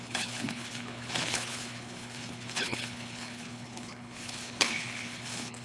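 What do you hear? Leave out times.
Clear plastic wrapping on a snowblower handlebar crinkling and rustling as it is cut with scissors and pulled off, with a few sharp clicks along the way.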